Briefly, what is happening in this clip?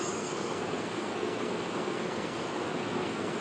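NJ Transit bilevel commuter train rolling slowly along an underground platform: a loud, steady rumble of wheels and running gear.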